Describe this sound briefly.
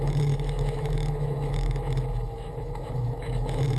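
Off-road vehicle's engine heard from on board as it drives a rocky dirt trail.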